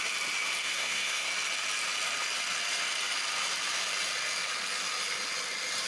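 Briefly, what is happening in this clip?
Triang OO-gauge model train running round its track: the small electric motor whirs and the wheels rattle along the rails.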